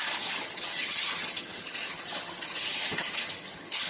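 Rustling of a clear plastic sleeve and paper sheets being handled, in irregular bursts, loudest at the start.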